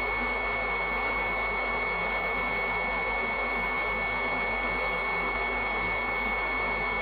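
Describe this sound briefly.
Hot air rework gun blowing steadily on a circuit board to melt solder: a faint, even rushing hiss with a constant high whine from its fan.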